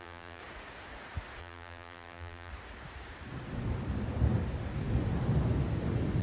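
Thunder rumbling in about halfway through, low and rolling and growing louder, over a steady hiss of rain.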